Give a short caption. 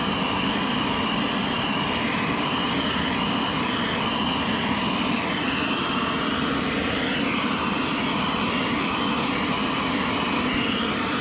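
Handheld gas blowtorch burning with a loud, steady roar, its flame played over steel to dry the moisture out of it.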